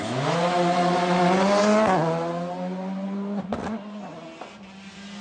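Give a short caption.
Rally cars with turbocharged four-cylinder engines taking a tight hairpin one after another, each revving hard, dropping and climbing through the gears as it brakes, turns and accelerates away. There are a few sharp cracks among the engine notes.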